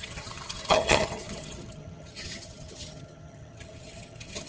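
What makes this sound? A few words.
washing vegetables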